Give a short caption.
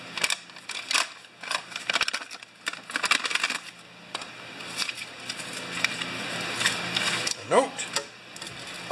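Paper envelope being unfolded and opened by hand on a workbench.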